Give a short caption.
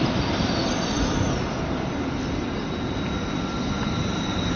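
A train passing.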